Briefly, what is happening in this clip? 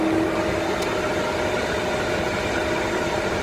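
Steady flight-deck noise in a Boeing 747 cockpit while taxiing: the hum of the engines at idle thrust and the air conditioning.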